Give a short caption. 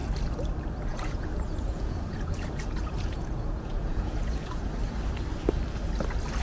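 Small splashes and sloshing of shallow lake water as a person wades in barefoot and dips his hands in, over a steady low rumble of wind on the microphone.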